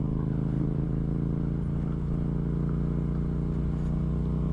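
Yamaha MT-07's parallel-twin engine running at steady, unchanging revs.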